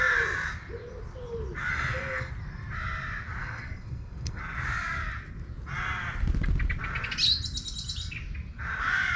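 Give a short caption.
Crows cawing over and over, short calls in quick runs, with a small songbird's high thin calls and a brief trill now and then.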